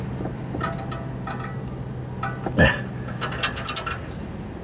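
Socket ratchet wrench clicking in short strokes as the exhaust front-pipe flange bolts are tightened, with a louder knock near the middle and a run of quick clicks just after.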